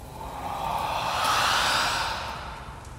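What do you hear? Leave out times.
Chamber choir breathing out together.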